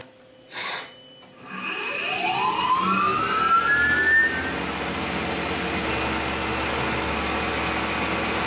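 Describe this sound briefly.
Tormach PCNC 1100 CNC mill.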